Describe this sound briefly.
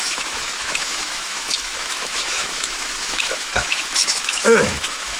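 Food sizzling in a cooking pan: a steady hiss with scattered sharp clicks and knocks.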